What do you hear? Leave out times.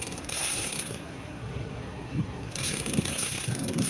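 Road traffic passing: cars and a light truck driving by, swelling and fading, with several short high-pitched bursts over the top.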